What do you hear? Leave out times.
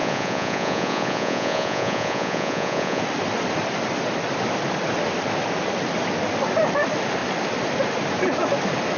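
Shallow river rushing over rocks and stones in a steady, even stream of water noise.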